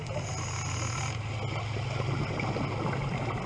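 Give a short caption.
Scuba diver breathing through a regulator, heard underwater from a camera in its housing.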